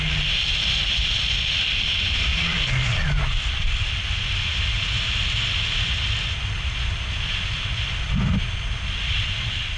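Wind rushing past a paraglider's camera microphone in flight: a low buffeting rumble under a steady hiss of air. A brief sharp knock about three and a half seconds in and a short low thump near the end.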